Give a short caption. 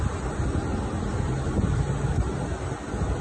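Garland Xpress gas clamshell grill running under test: a steady low rumble, with a few short knocks as the upper platen is lowered.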